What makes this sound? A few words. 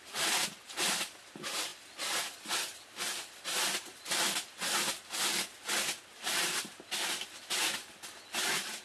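broom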